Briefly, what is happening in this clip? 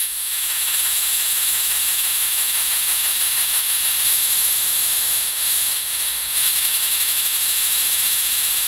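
Compressed air hissing through a tiny LEGO pneumatic double-action engine with a 1x1 piston as it runs, with a fast, even chatter of exhaust pulses.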